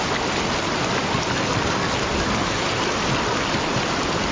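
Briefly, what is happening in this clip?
Shallow river rapids rushing over rocks: a steady, even rush of fast-flowing water.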